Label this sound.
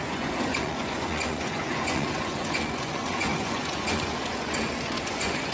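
bag making machine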